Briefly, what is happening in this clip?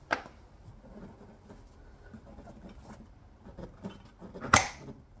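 Handling noise from a mushroom-plug insertion tool on a car tyre tread as its nozzle is worked and pulled out of the puncture: four sharp clicks and knocks.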